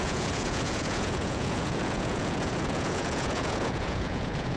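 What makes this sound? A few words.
wind noise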